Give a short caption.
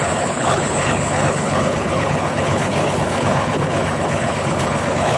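Volvo pulling truck's diesel engine running steadily at low revs while the truck moves slowly.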